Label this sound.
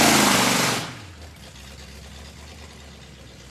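truck engine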